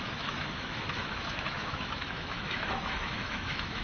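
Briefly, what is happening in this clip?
Rocky debris flow sliding across a road: a steady rushing noise of moving rock and gravel, with faint scattered clicks of stones knocking.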